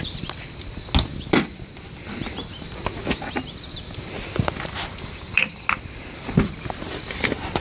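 A handful of sharp clicks and knocks as a plastic bar-oil jug and the chainsaw's oil filler cap are handled, the loudest about a second in, over a steady high chirring of crickets.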